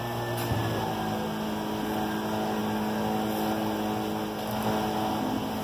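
A faint, steady low hum with a few soft scuffs of hands digging through garden soil.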